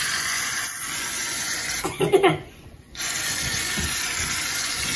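Aerosol cans of Barbasol shaving cream spraying in a steady hiss. A short vocal exclamation, the loudest sound, comes a little over two seconds in, and the spraying pauses for about half a second after it.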